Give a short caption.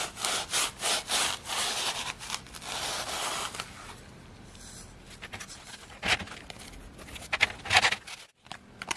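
Scouring pad rubbing a metal binocular part coated in white paste, in repeated back-and-forth scrubbing strokes.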